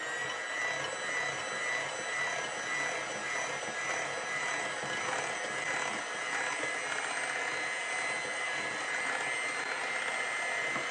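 Black+Decker electric hand mixer switching on with a quick rising whine as its motor spins up, then running steadily with its beaters working flour into cake batter.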